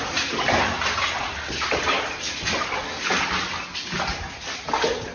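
Footsteps of rubber boots splashing through shallow water on a wet mine-tunnel floor, at a steady walking pace of about one and a half steps a second.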